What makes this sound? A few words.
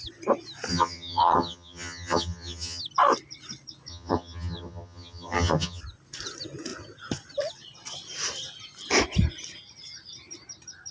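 chicken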